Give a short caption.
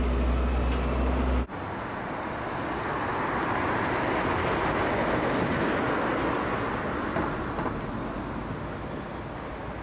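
Running noise of a moving road vehicle.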